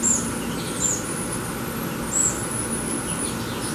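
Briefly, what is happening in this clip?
Juvenile red-bellied woodpecker begging: short, high-pitched calls repeated over and over, the call of a hungry fledgling asking to be fed, over a steady background hiss.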